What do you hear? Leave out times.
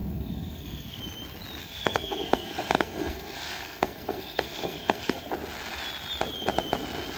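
Fireworks display: a dense run of bangs and crackling from bursting shells and fountains.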